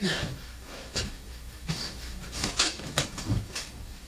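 A man's short, strained, breathy gasps mixed with scuffling knocks, coming in quick, uneven bursts.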